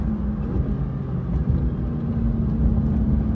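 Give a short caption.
Porsche 911 GT3 RS's naturally aspirated flat-six on a hard track lap.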